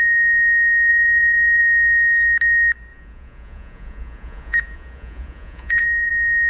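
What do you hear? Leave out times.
Ground Zero GZRT 25SQ car-audio tweeter, wired through an inline capacitor, playing a steady test tone of almost 2 kHz from a tone generator.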